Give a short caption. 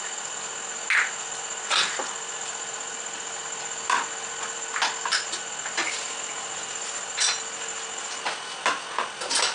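Scattered clinks, knocks and scrapes of kitchenware being handled on a stone counter: a steel spoon, a stainless steel colander and a plastic bowl as boiled vegetables are moved between them.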